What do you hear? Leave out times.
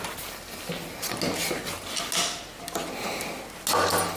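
Irregular metallic clinks, scrapes and knocks of a screwdriver worked against a driveshaft's U-joint yoke while prying at its snap rings.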